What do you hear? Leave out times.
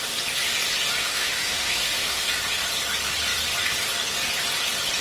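Aquarium water trickling and splashing steadily, a constant hiss with no pauses.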